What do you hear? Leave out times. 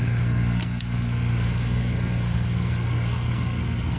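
Steady low hum of an idling engine.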